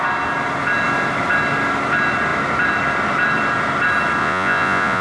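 HO scale Athearn Genesis SD70M-2 model diesel locomotive running on the layout: a steady train-like drone with several held whining tones.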